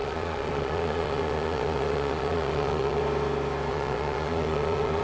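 Ventrac compact tractor running steadily as it drives slowly forward, a low engine hum under a strong steady whine.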